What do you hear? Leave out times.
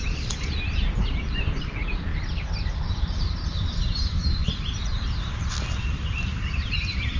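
Small birds chirping, a dense run of many short, quick calls throughout, over a steady low rumble.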